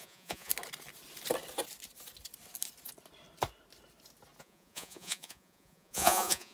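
Trading cards and cardboard handled on a countertop, with soft scrapes and small taps. Near the end comes a louder crinkling rustle as foil-wrapped card packs are picked up.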